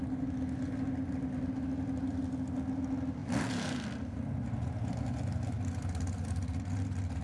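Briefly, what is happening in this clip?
Dragster engine idling with a steady note.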